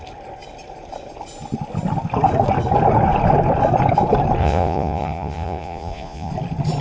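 Scuba diver exhaling through a regulator underwater: a bubbling, rushing rumble that starts about one and a half seconds in and runs for several seconds, heard through the camera's underwater housing.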